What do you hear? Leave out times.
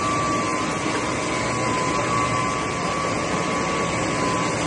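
Sugar mill machinery running.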